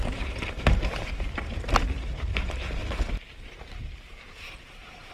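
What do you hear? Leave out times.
Wind buffeting the microphone as a heavy low rumble, with scattered knocks and rattles over it.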